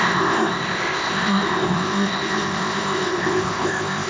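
Countertop electric blender running steadily, its motor humming as the blades churn a liquid mix of milk and yogurt.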